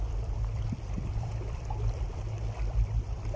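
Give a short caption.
Small sea waves lapping and trickling over shoreline rocks in a steady wash, over a constant low rumble.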